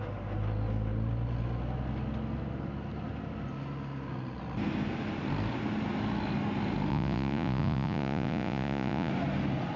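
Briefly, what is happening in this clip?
Diesel engine of a ten-wheel dump truck running as the truck drives past.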